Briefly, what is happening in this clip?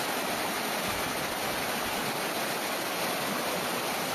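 Shallow mountain stream running over rock slabs, a steady rushing and splashing of water.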